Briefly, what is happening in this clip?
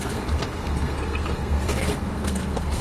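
A person eating close to the microphone: chewing and mouth smacks with scattered short clicks from a spoon and plastic food containers, over a steady low hum.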